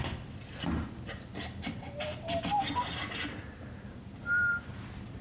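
Two sharp knocks and then scraping and clicking as metal 15 mm rods are fitted into the rod clamps under the camera rig. Over this comes a short whistled phrase: a few brief notes stepping up in pitch, then one longer, higher note near the end.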